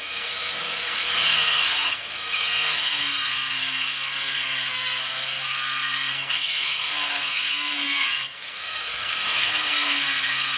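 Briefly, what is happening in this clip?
Electric angle grinder with a diamond blade cutting into a marble slab: a loud, continuous grinding whine whose pitch wavers as the blade bites into the stone, with a few brief dips where the cut is eased off and started again.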